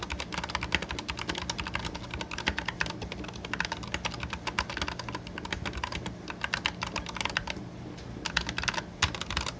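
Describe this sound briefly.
Typing on a stock Royal Kludge RK100 mechanical keyboard with RK Red linear switches and XDA-profile keycaps.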